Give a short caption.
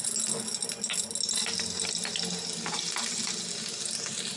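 Cooking oil being poured into a wok.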